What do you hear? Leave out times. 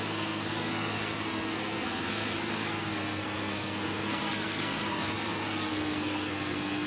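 Truck engine running steadily under way, heard from inside the cab.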